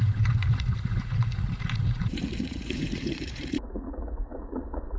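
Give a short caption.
Underwater scuba breathing heard through a GoPro's waterproof housing: the regulator's exhaled bubbles gurgle in surges that come and go, with scattered sharp clicks. The tone changes abruptly a few times.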